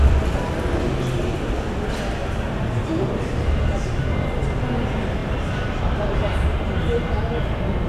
berlin, bürknerstraße: in front of radio aporee - saturday night steet sounds
sitting in front of my door, on the sidewalk, listening to the saturay night sounds of the street, a warm spring night.
(tech: SD702 Audio Technica BP4025)